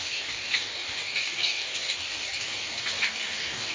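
Steady hissing background noise with a few faint, short clicks and taps scattered through it.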